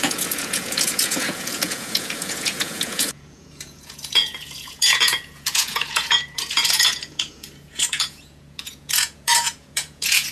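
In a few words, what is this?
dishes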